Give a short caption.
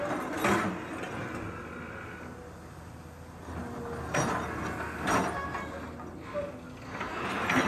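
Long-reach excavator at work: its diesel engine runs steadily under a constant hydraulic whine. The sound surges louder several times as the boom and bucket dig and lift, with squeaks and clanks from the arm.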